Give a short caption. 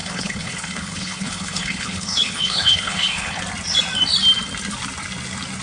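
Young puppies squeaking in short, high, falling bursts, in four separate clusters, over a steady background hiss and a low hum.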